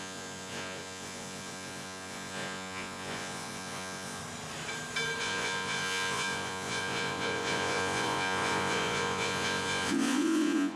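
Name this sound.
steam locomotive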